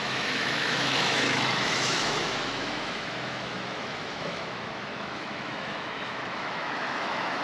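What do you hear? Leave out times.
Road traffic: cars passing one after another on a village road, each swelling and fading.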